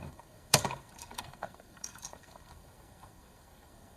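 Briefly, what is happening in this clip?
Gloved hands working wires, a wall receptacle and lever-nut connectors in an electrical box: rustling and small ticks.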